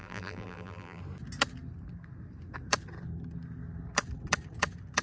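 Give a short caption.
A handheld pistol fired repeatedly: about a dozen sharp cracks.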